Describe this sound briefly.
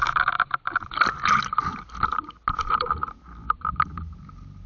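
Water rushing and scraping over an underwater line camera's housing in irregular surges as a hooked common carp drags it about, with a few sharp knocks and short lulls between the pulls.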